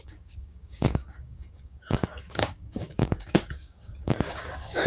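Pokemon trading cards being handled and tapped into neat stacks: scattered light taps and clicks, with a longer rustling slide of cards about four seconds in.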